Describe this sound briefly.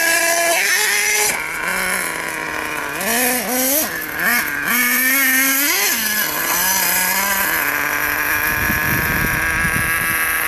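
Radio-controlled off-road monster truck's small nitro engine revving up and down as it drives and jumps, its high pitch rising and falling over and over with the throttle.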